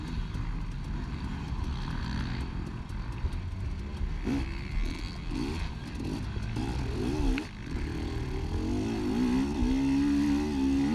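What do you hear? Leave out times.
250cc dirt bike engine racing cross-country, revving up and dropping off again and again as the rider works the throttle and gears. Knocks and rattles from the bike over rough ground run through it.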